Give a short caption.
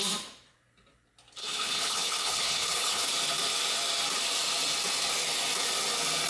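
The small battery-powered electric motor and tin gear and belt mechanism of a 1957 Stuctoy Explorer and Vanguard tracking station toy running with a steady whir and a regular click.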